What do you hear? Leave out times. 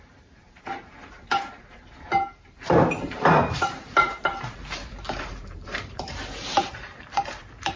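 Wooden spoon knocking and scraping against a ceramic mixing bowl as a stiff, milk-moistened fruit dough is stirred, each knock making the bowl ring briefly.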